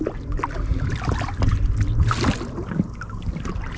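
Water lapping and ticking against the hull of a small inflatable boat moving slowly on a lake, over a faint steady low hum, with a brief hiss about two and a half seconds in.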